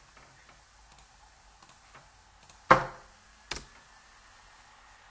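Clicks and taps of a computer keyboard and mouse: a few faint taps, then a sharp, loud click about two and a half seconds in and a smaller one just under a second later.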